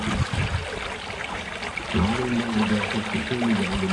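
Water running out of a corrugated metal culvert into a marsh pond, a steady trickling rush. A low wavering hum comes in about two seconds in.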